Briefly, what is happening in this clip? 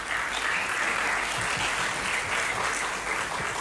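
Audience applauding.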